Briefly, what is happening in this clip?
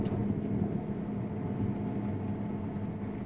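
Combine harvester's engine and drivetrain humming steadily, heard from inside the cab while the machine drives across the field.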